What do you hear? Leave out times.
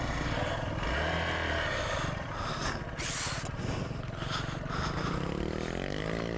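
Hero XPulse 200's single-cylinder engine running steadily at low speed on a rough off-road trail.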